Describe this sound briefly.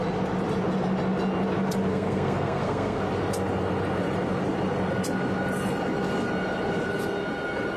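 Diesel freight train's air horn sounding two blasts.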